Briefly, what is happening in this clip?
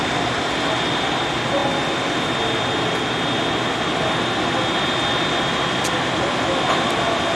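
Steady rumble and hiss of a large passenger ferry's machinery, with a faint, steady high whine on top.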